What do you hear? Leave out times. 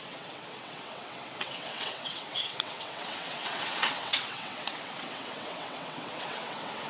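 Outdoor ambience among trees: a steady hiss.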